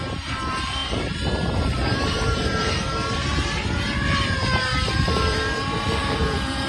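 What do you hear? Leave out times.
Nitro-powered Protos 700 RC helicopter flying aerobatics: its glow engine and rotor whine run continuously, the pitch rising and falling as it manoeuvres, with a low rumble underneath.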